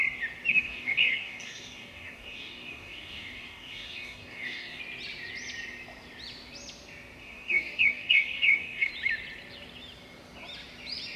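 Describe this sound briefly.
Birds chirping and singing: many short, quick calls, with several louder bursts of fast repeated chirps.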